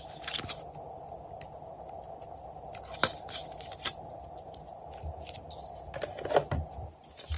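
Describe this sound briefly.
Hands working a plastic toy palette, prying coloured pieces out of its compartments and dropping them onto slime: irregular sharp plastic clicks and taps.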